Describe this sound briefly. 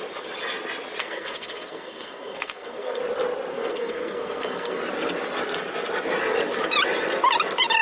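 Scattered clicks, knocks and rattles of a standing-desk steel frame being screwed to its particleboard top with a cordless drill.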